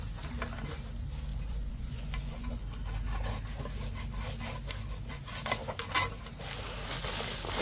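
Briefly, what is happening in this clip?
A steady, high-pitched chorus of insects droning without a break. Scattered clicks and knocks sound over it.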